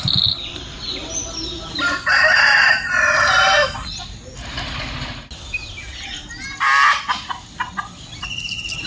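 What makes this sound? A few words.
bird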